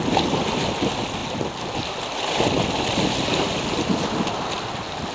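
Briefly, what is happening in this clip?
Sea waves washing, with wind buffeting the microphone as a rough, uneven rumble.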